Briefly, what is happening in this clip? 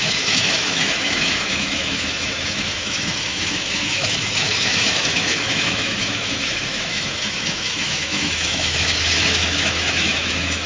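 Battery-powered Plarail toy trains (100 series Shinkansen) running on plastic track.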